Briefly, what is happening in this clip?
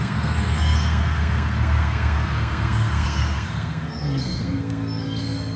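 A low, steady mechanical drone, like an engine running in the distance.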